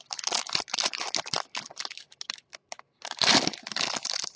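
Foil wrapper of a trading-card pack being torn open and crinkled by hand: a quick run of sharp crackles, a brief pause about three seconds in, then a louder burst of crinkling.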